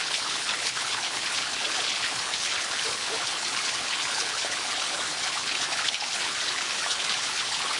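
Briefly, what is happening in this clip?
River water flowing steadily: an even rush with many small splashes and drips throughout.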